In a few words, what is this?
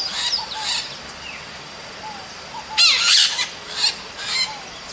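parrot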